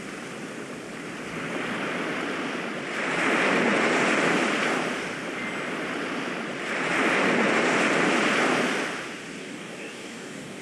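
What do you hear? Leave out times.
Ocean surf.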